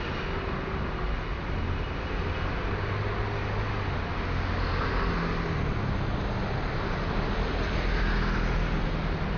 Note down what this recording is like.
Walking across the different streets, Environmental sounds, Traffic Sound, Motorcycle Sound, Pedestrian, Clammy cloudy, Binaural recordings, Zoom H4n+ Soundman OKM II